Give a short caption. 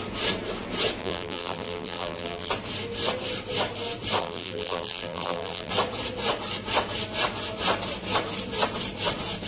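A butcher's hand bone saw cutting through a large raw leg of meat.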